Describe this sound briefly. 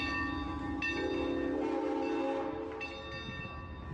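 Whistle of the Santa Fe 3751 steam locomotive blowing: shorter broken toots.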